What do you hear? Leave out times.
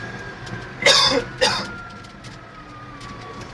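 Massey Ferguson 5455 tractor's diesel engine running under way, heard from inside the cab: a steady low hum with a whine that rises and falls in pitch as the speed changes.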